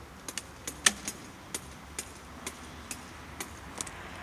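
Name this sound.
handling clicks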